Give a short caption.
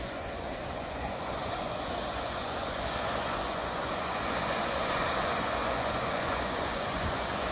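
Small ocean waves breaking and washing up a sandy beach.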